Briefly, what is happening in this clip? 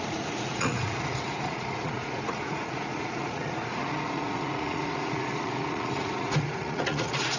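Injection moulding machine running a bottle-closure mould: a steady machine hum with tones that come and go as the cycle moves on, and several sharp clacks.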